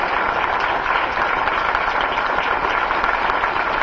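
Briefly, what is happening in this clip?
Audience applauding: a few scattered claps.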